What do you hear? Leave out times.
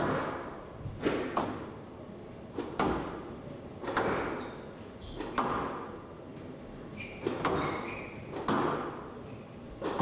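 Squash rally.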